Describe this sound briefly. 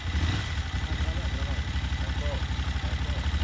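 KTM 950 Adventure S V-twin idling through an Akrapovič muffler.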